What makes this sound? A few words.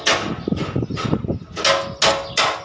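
hammer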